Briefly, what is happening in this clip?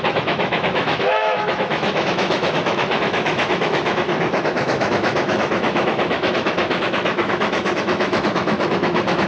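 Steam locomotive Ab 608, an NZR Ab class, passing with its train.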